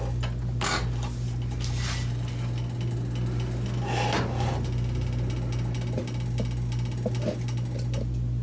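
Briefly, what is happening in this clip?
A pot of taco soup on the stove, giving scattered soft pops and bubbling, with an occasional click of a silicone spatula against the pan. A steady low hum sounds underneath.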